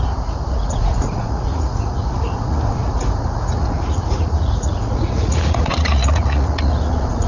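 Light clicks and taps of metal and plastic water-pump parts being handled and fitted onto an outboard lower unit, bunched about five to six seconds in, over a faint steady background hum.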